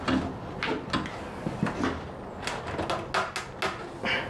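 ABS plastic creaking and cracking under load, a string of sharp, irregular clicks, as a solvent-cemented ABS flange joint is levered with a pipe in a strength test.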